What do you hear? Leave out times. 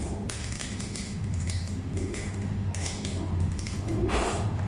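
Thick hair conditioner being poured from a plastic bottle into a glass bowl: faint squelching and small clicks of the bottle being handled.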